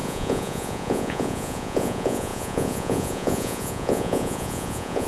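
Stylus writing on an interactive display screen: faint, irregular short taps and scratches, several a second, one for each pen stroke of the handwriting.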